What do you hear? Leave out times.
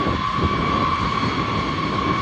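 Jet engines of B-52 bombers running as the aircraft taxi in line: a steady high whine over a dense rumble.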